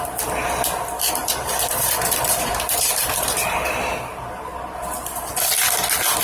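Trading cards handled and laid down on a wooden tabletop, a run of light clicks and slaps, then the foil wrapper of a card pack crinkling and tearing open about five and a half seconds in, the loudest sound.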